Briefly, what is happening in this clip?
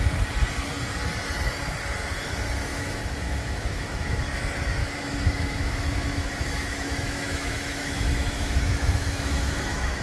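Wind buffeting the phone's microphone, a gusty rumble with a few louder thumps, over a faint steady hum.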